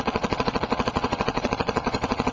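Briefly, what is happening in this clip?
Smart Parts Shocker NXT paintball marker firing in long, fast strings of shots.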